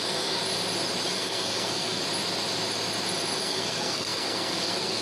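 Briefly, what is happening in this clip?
Jet airliner's engines and rolling noise heard inside the passenger cabin while the plane moves on the ground: a steady rumble with a low hum and a high hiss, holding an even level.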